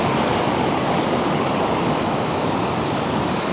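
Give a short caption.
Surf breaking on a sandy beach.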